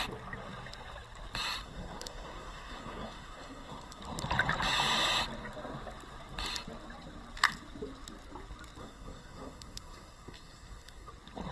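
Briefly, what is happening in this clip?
Scuba regulator exhaust bubbles from the diver's breathing.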